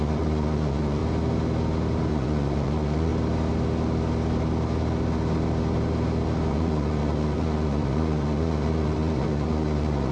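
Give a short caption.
Cessna 182's piston engine and propeller running steadily at climb power just after takeoff, a constant drone heard from inside the cockpit.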